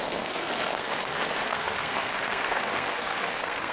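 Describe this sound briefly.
A large congregation applauding.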